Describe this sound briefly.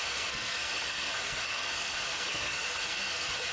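Steam venting from the boiler of a 1906 Frick steam tractor, a steady, unbroken hiss.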